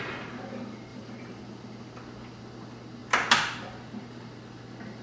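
Wire oven rack being moved up and set into a higher slot: two quick metal clanks a little past halfway, otherwise quiet room tone.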